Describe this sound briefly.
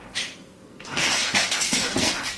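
A pet dog vocalizing excitedly in two long runs of sound.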